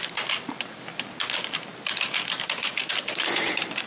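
Typing on a computer keyboard: runs of light, quick key clicks with a short pause about a second in.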